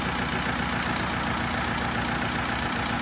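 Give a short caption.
Preet tractor's diesel engine running steadily at idle.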